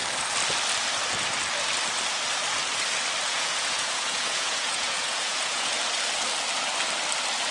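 Steady rushing hiss of a pond fountain's spray falling back onto the water.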